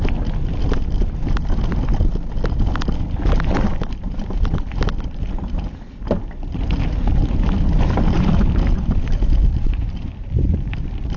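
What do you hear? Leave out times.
Hardtail mountain bike rattling and knocking over a rocky gravel trail, picked up by a camera taped to the handlebars. There are frequent sharp knocks from bumps and a steady rumble of wind on the microphone.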